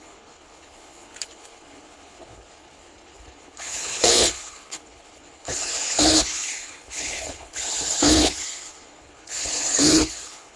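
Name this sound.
cordless drill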